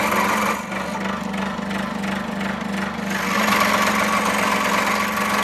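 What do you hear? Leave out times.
Bench-top electric scroll saw (power fret saw) running steadily, its fine blade reciprocating as it cuts a curve through a piece of pine.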